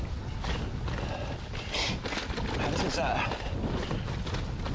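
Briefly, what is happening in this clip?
Mountain bike rattling and knocking over a loose, stony trail, under a steady low rumble of wind and vibration on the handlebar-mounted microphone.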